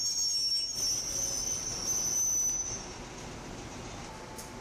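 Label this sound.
train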